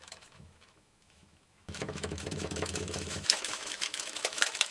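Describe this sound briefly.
Irregular clicking and rattling of small hard parts being handled, in bursts.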